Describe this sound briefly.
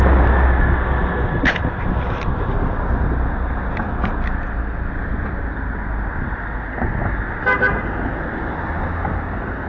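City street traffic: cars and heavy vehicles going by.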